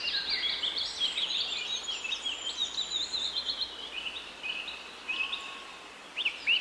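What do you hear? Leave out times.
Birds chirping and singing in many quick, overlapping calls over a steady background hiss.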